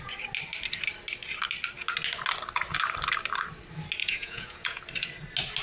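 Metal spoon stirring yeast, sugar and lukewarm water in a glass tumbler, clicking and clinking rapidly and irregularly against the glass, with a brief lull about three and a half seconds in.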